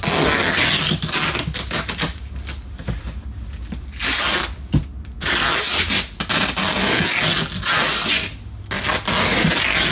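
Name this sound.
packing tape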